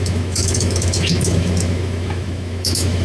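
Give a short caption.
Computer keyboard keys clicking in short irregular runs, with a few mouse clicks, as a file name is typed.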